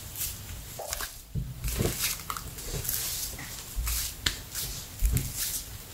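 Thick grey slime squeezed and pressed by hand around a magnet octahedron: faint, irregular crackles and soft squishes, with a few dull low thuds.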